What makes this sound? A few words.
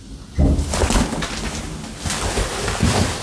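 knocking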